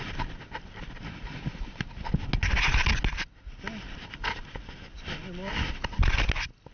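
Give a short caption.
Rustling and handling noise on the microphone as a caught fish is brought up and handled.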